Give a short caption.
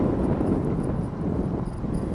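Wind buffeting the microphone outdoors, a steady low rumble with no clear tone.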